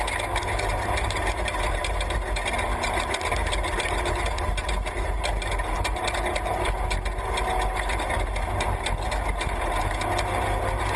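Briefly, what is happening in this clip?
Class 3 off-road race truck driving at speed on a rough dirt track: the engine runs steadily under a heavy rumble of tyre and road noise, with constant rattling and knocking from the chassis over the bumps, heard onboard.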